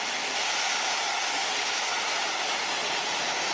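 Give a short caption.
Diesel freight train: a Class 66 locomotive's engine grows steadily louder as it approaches.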